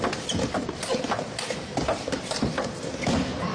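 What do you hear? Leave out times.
Table tennis rally.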